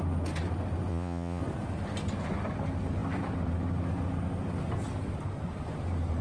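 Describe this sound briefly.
Large excavator's diesel engine running with a deep steady drone.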